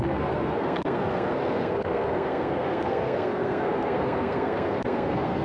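Steady, dense roaring noise from a film soundtrack, with no recognisable source, and faint ticks about once a second.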